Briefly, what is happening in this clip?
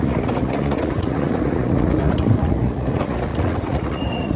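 Steady low rumble of wind on the microphone and road noise from riding a bicycle along a street, with motor vehicle engines in passing traffic.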